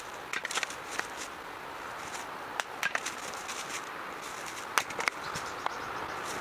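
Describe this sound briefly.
Splitting axe striking firewood rounds on a chopping block.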